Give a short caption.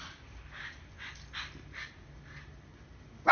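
Miniature pinscher barking in a high, sharp voice.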